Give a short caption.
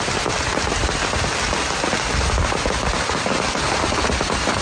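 Rain pattering on a surface, a dense irregular patter of drops.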